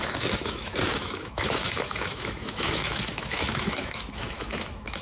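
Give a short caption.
Brown paper bag crinkling and rustling as a hand rummages inside it.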